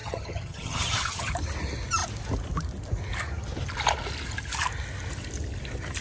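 Water splashing and sloshing around a small fishing boat, with a scattering of short, sharp splashes.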